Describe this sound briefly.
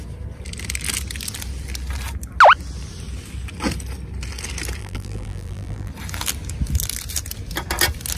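Handling of camp cookware and a plastic bag of pancake mix: scattered light clicks and crinkling rustles, over a low wind rumble on the microphone.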